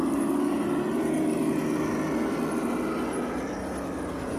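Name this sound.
motor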